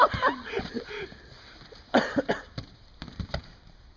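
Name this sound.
scuffle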